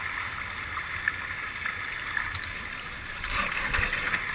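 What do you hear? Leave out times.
Water hissing and rushing along the hulls of a small S.9 sailing catamaran under way, with wind rumbling on the onboard microphone.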